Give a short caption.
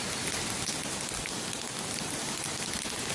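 Campfire crackling, with a steady run of small irregular pops and snaps.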